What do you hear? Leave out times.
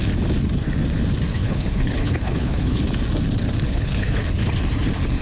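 Wind rushing over the camera microphone and mountain-bike tyres rolling over a gravel trail at speed on a descent, a steady loud noise with a few brief lulls.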